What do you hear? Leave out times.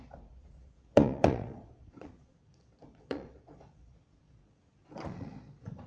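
Hands handling electrical wires and plastic connectors inside a washing machine's control panel, giving scattered, irregular knocks, clicks and rubbing against the plastic housing.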